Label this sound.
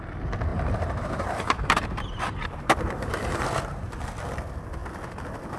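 skateboard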